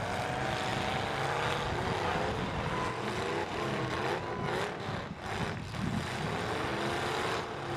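Several demolition derby pickup truck engines revving and running together, their pitch rising and falling as the trucks drive and ram. A few sharp knocks come about four to five and a half seconds in.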